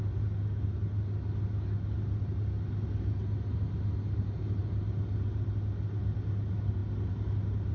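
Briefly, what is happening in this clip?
Cabin noise inside a Bombardier Q400 turboprop airliner on approach with the landing gear down: the propellers and engines make a steady low drone.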